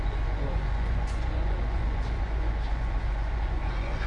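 Steady outdoor street ambience: a low, even rumble of traffic with a few faint clicks.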